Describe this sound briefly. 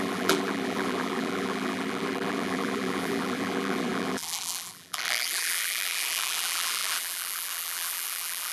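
TIG welder arc burning steadily as filler rod is fed into a joint on a steel tube: a constant electrical buzz with a steady hum.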